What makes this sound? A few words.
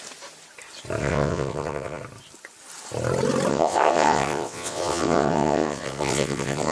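lion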